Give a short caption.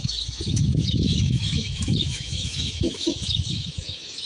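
Small birds chirping steadily in the background.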